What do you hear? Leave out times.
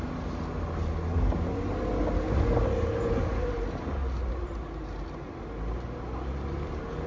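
A vehicle engine running at low revs with a heavy low rumble from the drivetrain and tyres on a rough dirt track, heard from inside the cab.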